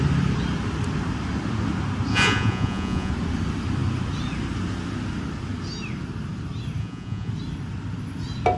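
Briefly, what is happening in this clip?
Steady low background rumble of road traffic.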